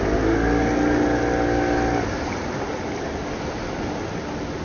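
Yamaha outboard motor on a small aluminium boat running, its note rising slightly just after the start and then dropping away about two seconds in, leaving a faint steady hiss.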